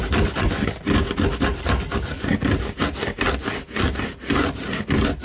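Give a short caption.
3D-printed router plane, using a chisel as its cutter, scraping and paring wood out of a groove in rapid short strokes.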